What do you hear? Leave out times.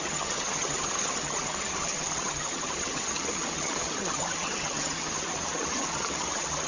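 Shallow river running over stones: a steady rush of flowing water.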